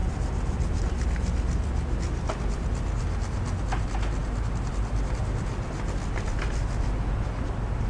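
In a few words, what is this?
motorcycle chain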